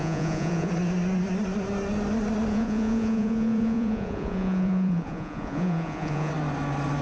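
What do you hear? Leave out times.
Rotax DD2 125cc two-stroke kart engine at racing speed, its note climbing under acceleration and dropping away under braking, over and over, lap after lap.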